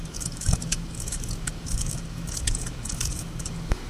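Computer keyboard typing: quick, irregular, light key clicks over a steady low hum.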